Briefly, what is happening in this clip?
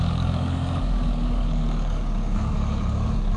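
Swaraj diesel tractor engine running steadily while hauling a trolley loaded with mud.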